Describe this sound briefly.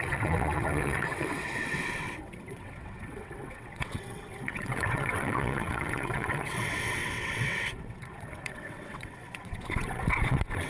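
Scuba diver breathing through a regulator, heard underwater.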